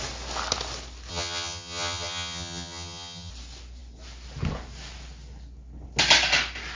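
Rustling and light knocks of shopping-haul items being handled and set down, with a louder rustle about six seconds in.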